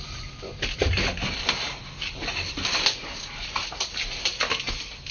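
Irregular rustling and crackling of leaves and branches as a freshly cut tree trunk hanging in a rope is grabbed and shifted by hand, with no saw running.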